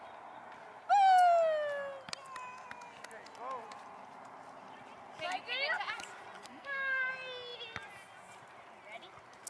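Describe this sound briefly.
Young children's voices squealing and calling out during play.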